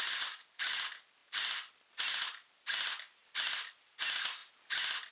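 Airsoft electric gun (AEG) gearbox firing in short bursts controlled by a Burst Wizard King Kong MOSFET: a quick rattle of shots lasting about a third of a second, repeated about every two-thirds of a second, around nine bursts in all.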